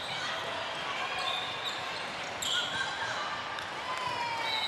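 Volleyball rally on a hardwood gym court: the ball struck a few times and sneakers squeaking on the floor in short high chirps, over voices and chatter in a large echoing hall.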